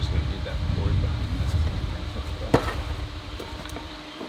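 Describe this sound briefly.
Steel plank clamps and tools clinking and clanking as a thick oak plank is clamped and levered onto a wooden boat's frames.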